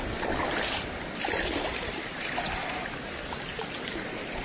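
Shallow river water sloshing and splashing around a wading angler and a landed catfish, with one louder splash about one and a half seconds in.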